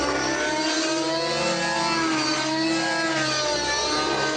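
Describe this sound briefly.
O.S. MAX-55HZ two-stroke glow engine of a JR Vibe 50 nitro RC helicopter running at high revs. Its pitch keeps rising and falling as the rotor load changes through 3D manoeuvres.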